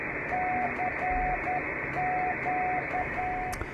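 Morse code tone from an Elecraft KX3 receiving the Pixie 40m QRP CW transceiver's test transmission, hand-keyed by touching two wires together: an uneven string of dashes and dots on one steady pitch over receiver hiss, starting about half a second in and stopping near the end.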